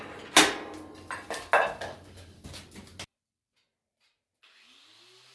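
Scrap wood and debris clattering and scraping as it is gathered up and tossed, with several sharp knocks, the loudest at the start. It cuts off abruptly about three seconds in, and a faint quiet background follows.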